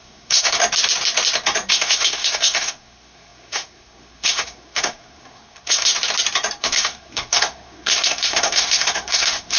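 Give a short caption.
1949 Moskva Model 2 manual typewriter being typed on: fast runs of key and typebar clacks broken by short pauses.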